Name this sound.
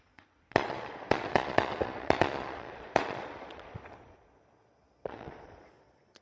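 fireworks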